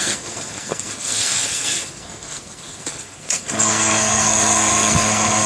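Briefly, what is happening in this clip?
Ignition switched on on a fuel-injected Benelli BN302: a sharp click.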